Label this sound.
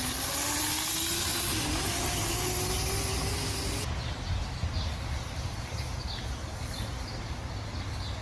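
electric dirt bike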